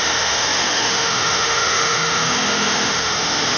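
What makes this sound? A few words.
car polisher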